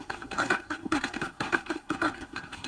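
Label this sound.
dishes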